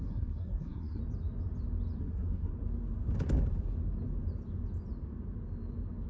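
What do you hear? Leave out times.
Steady low rumble of a car driving.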